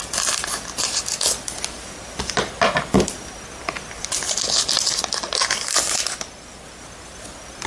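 Booster pack wrapper crinkling as it is cut open with scissors and handled, with sharp rustles and tearing sounds; the noise dies down about six seconds in, leaving a few faint card clicks.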